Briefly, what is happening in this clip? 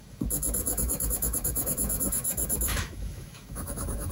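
Coloured pencil shading on sketchbook paper: a steady, fine scratching of quick strokes, broken by a few short pauses as the pencil lifts.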